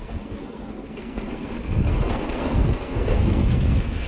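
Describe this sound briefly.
Wind buffeting the microphone of a mountain bike rider on a dirt trail, with the hiss of the bike's tyres rolling underneath.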